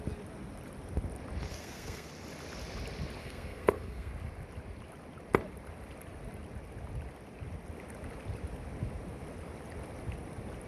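Sledgehammer striking a rock in a shallow river twice, about a second and a half apart: two sharp cracks over the steady rush of the flowing water. The blows are struck to stun fish sheltering under the stone.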